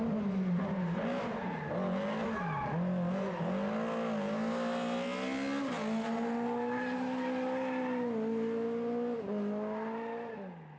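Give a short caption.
Lada VFTS rally car's four-cylinder engine revving hard on a hill climb, heard approaching: the pitch repeatedly climbs and drops as the driver shifts gears and lifts for corners.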